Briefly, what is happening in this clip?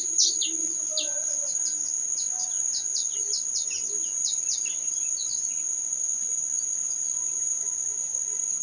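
A steady, high-pitched insect drone throughout, with wild birds calling over it in runs of quick, falling high notes.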